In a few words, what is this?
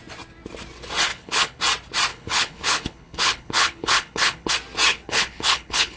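sanding sponge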